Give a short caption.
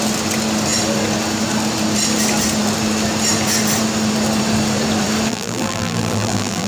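Food-stall kitchen ambience: a steady low hum under a constant hiss, with a few light clinks of utensils.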